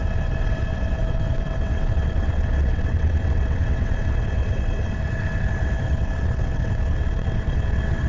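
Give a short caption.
Helicopter in flight heard from inside the cabin: a steady, loud, low drone of the rotor and engine with a constant high-pitched turbine whine over it.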